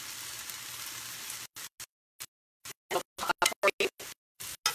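Noodles sizzling in a hot stainless-steel sauté pan as they are tossed with tongs: a steady, even sizzle that cuts off a little under two seconds in. After a gap of near silence, choppy snatches of a voice break in and out in the second half.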